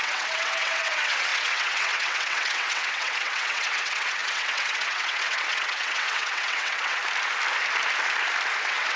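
A crowd applauding, many hands clapping at a steady, even level.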